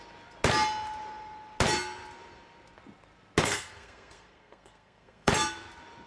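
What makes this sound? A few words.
gunshot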